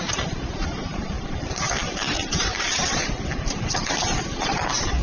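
Flat glass pebbles clattering and clicking against each other as a hand stirs and scoops them in a perforated container. The clicks come in short clusters: once right at the start, then repeatedly from about one and a half seconds in until shortly before the end.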